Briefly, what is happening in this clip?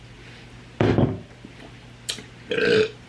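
Glassware being handled on a table.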